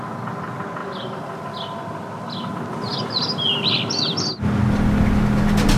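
Small birds chirping outdoors: short high chirps about every half second, then a quicker run of chirps. The sound cuts off suddenly near the end and gives way to a steady low hum.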